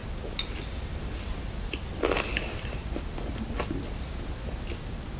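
Close-miked chewing of a mouthful of bossam with kimchi: soft wet mouth clicks and smacks, with a louder burst of chewing about two and a half seconds in and another near the end.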